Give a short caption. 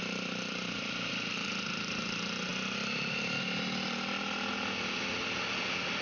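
Motorcycle engine running under way, its pitch rising and falling with the throttle through the bends.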